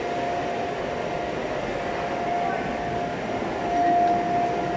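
Steady whirring machinery noise with a thin, steady whine that fades in and out.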